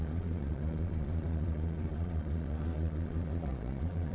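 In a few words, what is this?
vehicle engine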